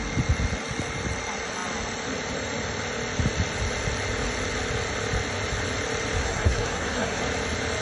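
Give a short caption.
KingTech K210 model jet turbine in a Rebel Pro RC jet idling on the runway: a steady whine with a high tone. Wind buffets the microphone with low rumbles.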